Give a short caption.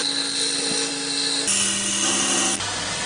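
Wood lathe running with a steady hum while a turning chisel cuts the spinning wooden goblet blank, giving a rough scraping hiss that comes and goes as the tool bites.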